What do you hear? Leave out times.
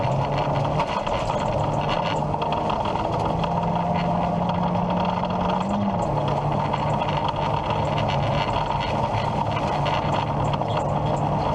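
Opel Astra G rally car's 1.6-litre four-cylinder engine heard from inside the cabin, running hard at sustained high revs, its pitch briefly rising and dropping several times as the driver changes gear. A constant loud rush of road and tyre noise runs underneath.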